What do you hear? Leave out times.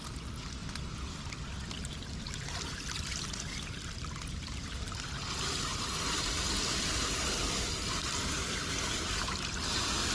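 Floodwater rushing and swirling down a storm drain as leaves and debris are pulled off its grate.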